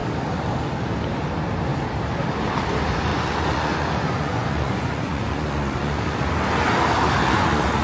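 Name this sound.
traffic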